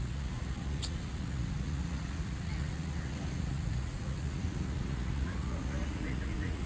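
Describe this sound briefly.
Steady low outdoor rumble of background noise, with faint distant voices and a few sharp clicks.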